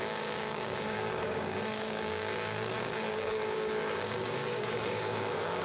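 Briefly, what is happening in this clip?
Several small demolition derby cars' engines running and revving together, loud and steady with wavering pitch, as the cars push against each other in a pile.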